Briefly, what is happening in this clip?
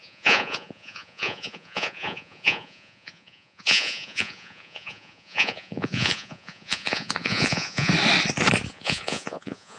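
Handling noise at a pet mouse's cage: irregular clinks, knocks and short rustles.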